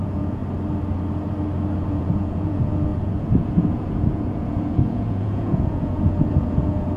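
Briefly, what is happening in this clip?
Engine of a mobile boat hoist (travel lift) running steadily while it lifts and carries a cabin cruiser in its slings, a low hum whose note shifts slightly a few times.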